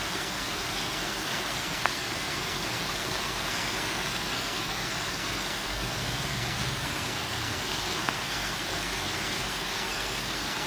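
Steady hiss of heavy rain falling on rooftops and tree foliage, with a few faint ticks and a brief low rumble about six and a half seconds in.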